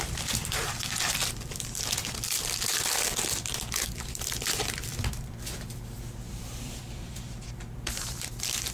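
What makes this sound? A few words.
foil wrapper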